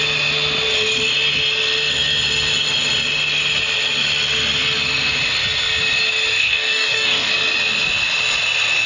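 Jigsaw running steadily as it cuts a sheet of maple plywood.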